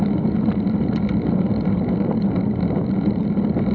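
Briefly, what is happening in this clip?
Bicycle riding over a muddy dirt path, picked up by a mounted action camera: a steady rumble of tyres and frame vibration.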